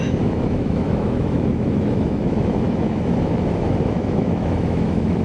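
BMW R1250 GSA motorcycle riding at road speed: a steady rush of wind and road noise with the boxer-twin engine running underneath.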